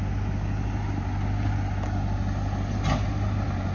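A 4x4's engine running slowly with a steady low drone as it crawls over rocks, with two brief clicks about two and three seconds in.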